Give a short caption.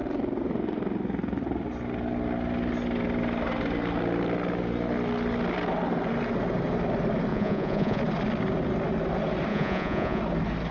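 Mil Mi-24 Hind attack helicopter flying past: the main rotor beats steadily over the turbine engines.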